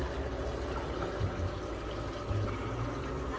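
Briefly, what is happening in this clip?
River ambience: water lapping and trickling at the surface, with irregular low rumbling underneath.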